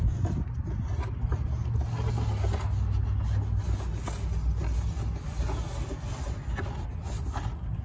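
Rubber gasket being pressed by hand into its channel around a plastic ATV storage-box rim: soft rubbing and scraping with scattered small clicks, over a steady low rumble.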